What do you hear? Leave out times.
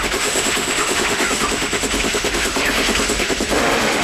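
Sustained automatic fire from a belt-fed M60 machine gun, a rapid unbroken stream of shots with short falling whines scattered through it, as a film soundtrack's gunfire effect.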